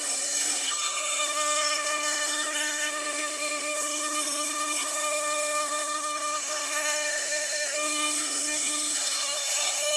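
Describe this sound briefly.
CNC router's HSD spindle running with a steady high whine while the cutter mills along a frame profile, over a rushing hiss of cutting.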